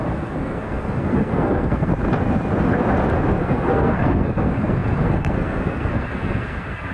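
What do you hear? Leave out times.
Boeing 737 jet airliner on final approach, its jet engines rumbling as it comes overhead.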